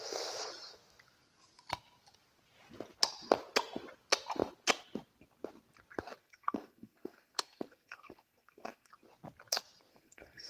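A man chewing a crisp raw apple close to a clip-on microphone: many sharp, wet crunches in quick succession, starting about two and a half seconds in. A short breathy rush of air comes at the start and again near the end.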